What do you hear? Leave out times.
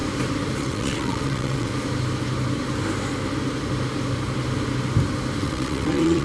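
A steady low mechanical hum, like an engine running.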